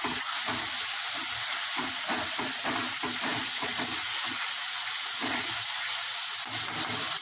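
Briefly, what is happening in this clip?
Ground-spice and tomato masala sizzling and bubbling in hot oil in an aluminium wok while a metal spatula stirs and scrapes it across the pan, as the masala is fried down. A steady sizzle with frequent short scrapes.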